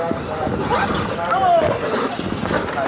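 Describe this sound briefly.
Radio-controlled monster trucks running on a dirt track, mixed with people's voices.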